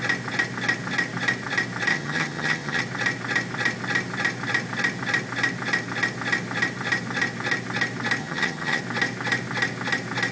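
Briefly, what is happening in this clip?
MM-5 low-temperature-difference Stirling engine running on a mug of hot water, its crank and connecting-rod linkage ticking quietly in a steady, even rhythm.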